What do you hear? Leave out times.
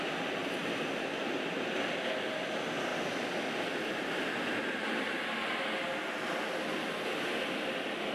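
ICE-T electric tilting train rolling slowly past: a steady rush of wheels and running gear on the rails, with a faint steady whine from its traction equipment.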